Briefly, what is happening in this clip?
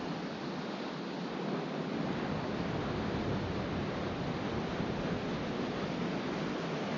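Surf washing over a shallow reef flat: a steady rush of breaking, foaming water, with wind buffeting the microphone.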